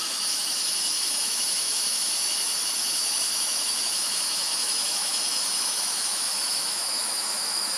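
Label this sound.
insects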